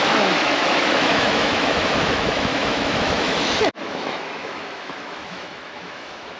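Sea water rushing and foaming past the hull of a Leopard 45 sailing catamaran under way, with wind on the microphone, as a loud steady rush. It cuts off suddenly about four seconds in to a much quieter steady hiss.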